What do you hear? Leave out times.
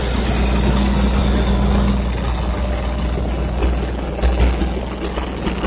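Rear-loading garbage truck's diesel engine running steadily, with sharp metal clanks and knocks at intervals from the rear hopper and dumpster.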